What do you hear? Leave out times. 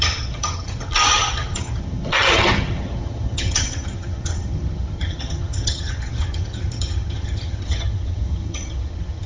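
Scattered light metallic clicks and taps from an Allen key and the metal lock parts of a smart lock's rear panel being handled.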